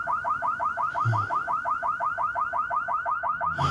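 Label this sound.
car alarm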